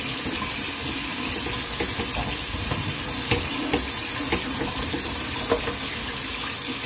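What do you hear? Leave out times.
Kitchen tap running steadily into a sink while a plastic litter-box panel is rinsed under it.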